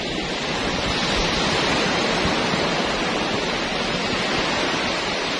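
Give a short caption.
Small waves breaking on a sand beach, the surf washing up the shore and swelling and fading in two long surges.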